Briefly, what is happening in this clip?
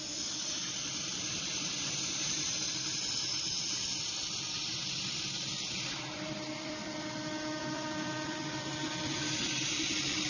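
PrintNC Pro CNC router's spindle running steadily as an end mill cuts 6061 aluminium, including a chamfering pass, under a strong hiss from the nozzle blowing at the cutter.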